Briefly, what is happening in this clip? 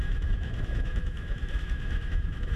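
Kubota M6040SU tractor's four-cylinder diesel engine running steadily under load as it drives a puddling rotavator through flooded paddy mud.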